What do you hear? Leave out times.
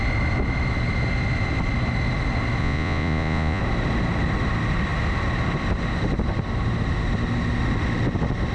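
2017 Triumph Tiger XCx adventure motorcycle's 800 cc three-cylinder engine running at a steady cruise, with wind rushing over the microphone and a steady high whine throughout.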